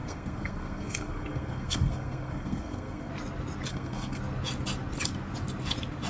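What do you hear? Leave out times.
Scattered light clicks and taps of plastic chopsticks against a nonstick pan and each other as pieces of cheese pizza are picked up.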